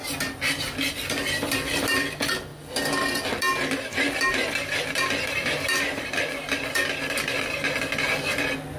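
Stainless steel perforated skimmer stirring chili flakes and whole spices in hot oil, scraping and clinking against the aluminium pot, with a short pause about two and a half seconds in. The stirring eases near the end.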